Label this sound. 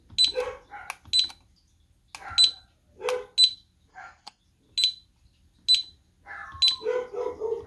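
alarm keypad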